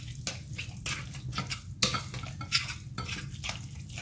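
Fork stirring a thick, wet herb marinade in a glass bowl: irregular clicks and scrapes of the fork against the glass, with a sharper knock about two seconds in.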